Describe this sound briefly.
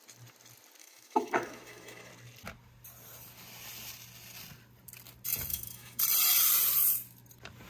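Dishes, pans and cutlery clinking and knocking as they are handled, a few separate strikes at a time.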